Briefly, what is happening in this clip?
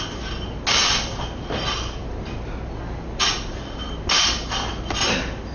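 Barbell loaded with bumper plates being lowered and dropped onto a rubber lifting platform during repeated snatches.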